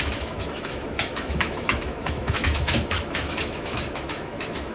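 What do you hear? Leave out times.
Shiba Inu puppies' and their mother's claws clicking irregularly on a hard floor as they move around, with soft low thuds of paws and steps.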